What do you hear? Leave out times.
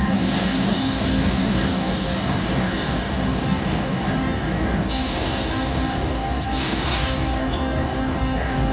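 Norfolk Southern diesel locomotive moving slowly, its engine a steady low hum.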